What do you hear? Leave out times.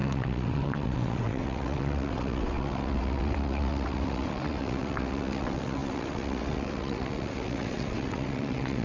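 Street traffic: a steady low rumble of passing vehicles, with a few short clicks over it.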